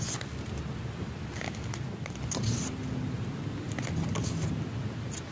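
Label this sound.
book pages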